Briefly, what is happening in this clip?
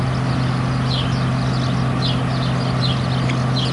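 A steady low mechanical hum.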